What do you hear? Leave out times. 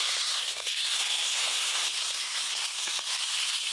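Rohu fish steaks frying in hot mustard oil in a wok: a loud, steady sizzle with scattered crackles and pops, as the freshly added fish hits the well-heated oil.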